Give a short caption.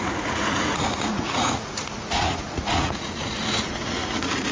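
Close-up paper-crafting sounds: a craft knife blade scratching and scraping across washi-tape stickers as they are cut out and lifted off their backing sheet, with paper rustling and many small clicks and taps.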